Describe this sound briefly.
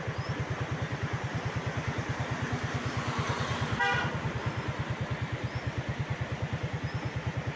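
Motorcycle engine running steadily with a fast, even pulse.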